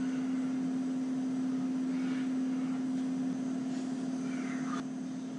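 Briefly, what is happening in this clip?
A steady low mechanical hum that shifts its loudness in a few steps, with a handful of sharp clicks and knocks.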